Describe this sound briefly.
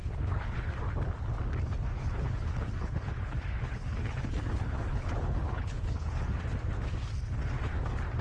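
Strong wind buffeting the camera's microphone on a windsurfer sailing at speed: a heavy, unbroken rumble, with water rushing and splashing against the board over it.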